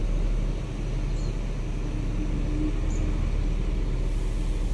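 Steady low rumble of bus and other vehicle engines running, with passing traffic.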